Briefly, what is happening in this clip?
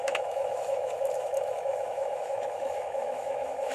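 Steady, unchanging hum of a toy RC construction machine's small electric motor, with a few faint clicks.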